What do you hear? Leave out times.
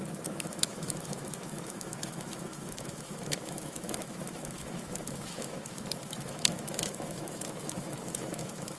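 Wood fire burning in a fireplace: a steady low rush of flames under frequent sharp crackles and pops, with a few louder pops scattered through.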